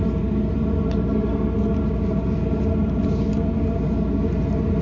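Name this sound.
HVAC motor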